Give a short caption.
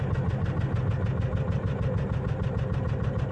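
An engine idling steadily, its firing even and unchanging.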